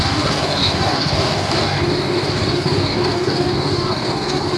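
Small petrol engine of a motorised sugarcane juice press running steadily at an even, fast idle-like beat. A steady higher hum joins about two seconds in.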